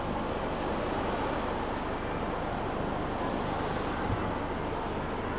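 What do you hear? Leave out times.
Motor yacht's engines running at low speed while it manoeuvres to dock: a steady rumbling rush with no sudden changes.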